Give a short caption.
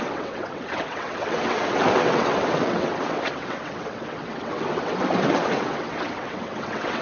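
Sea surf washing in and out.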